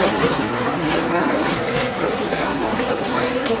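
Winged sprint cars' 410 cubic-inch V8 engines running at full racing speed as several cars pass close by in quick succession, each engine's pitch falling as it goes past.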